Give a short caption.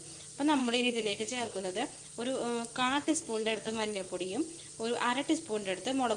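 Sliced onions sizzling in hot oil in a frying pan, a faint steady hiss, with a woman's voice talking loudly over it in short phrases.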